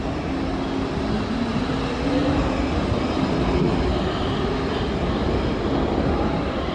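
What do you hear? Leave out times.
Munich U-Bahn train pulling out of the station.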